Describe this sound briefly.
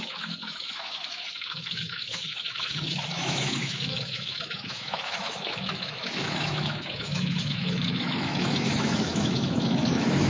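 Eggs deep-frying in a small pan of hot oil, the oil sizzling and bubbling steadily.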